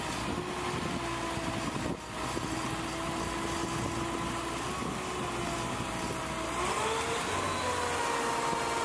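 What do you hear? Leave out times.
1999 International digger truck running, with the Altec digger derrick's hydraulics working as the boom is operated.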